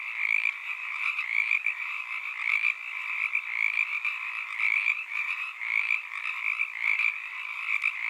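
A dense chorus of frogs calling at night: many overlapping calls running on without a break.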